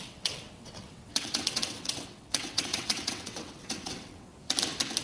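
Typewriter keys clacking: a couple of single strokes, then quick runs of typing in bursts with short pauses between them.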